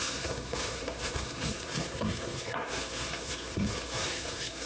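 Wooden rolling pin rolling out pastry dough on a floured wooden board, with several soft thumps and short knocks as the pin and dough press and strike the board; the strongest thump comes a little under four seconds in.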